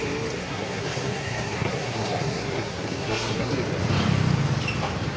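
Street traffic ambience: steady road noise with a low engine rumble that swells about four seconds in, and faint voices.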